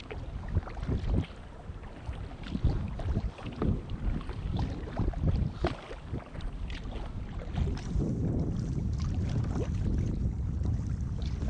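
Kayak paddle strokes dipping and splashing in choppy lake water, irregular, over low wind rumble on the microphone. About two-thirds through, the splashes thin out and the wind rumble turns steady.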